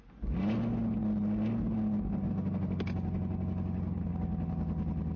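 A motor vehicle engine starts up loudly about half a second in, rises briefly in pitch, then settles into a steady run.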